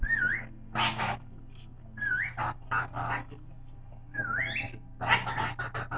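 Goffin cockatoo babbling in its own talk-like chatter: harsh, scratchy bursts broken by three short wavering whistles, then a fast run of chatter near the end.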